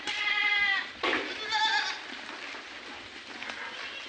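Young Sojat goats bleating twice in quick succession: a first bleat falling slightly in pitch, then a louder, quavering bleat about a second in.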